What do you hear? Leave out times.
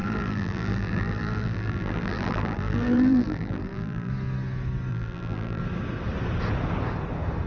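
Snowmobile engine running at speed under the rider, its pitch rising and falling with the throttle.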